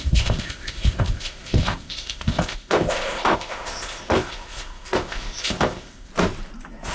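A string of irregular knocks and rattles, about one or two a second, from a wire dog crate being jostled as a dog is petted through its bars.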